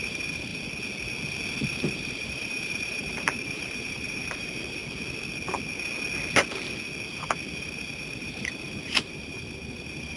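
Steady high chirring of night insects such as crickets, with a few sharp clicks over it: one about three and a half seconds in, the loudest just past the middle, and two more near the end.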